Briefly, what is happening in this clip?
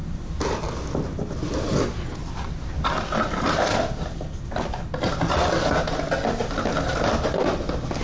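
Irregular rustling and handling noises over a low steady hum.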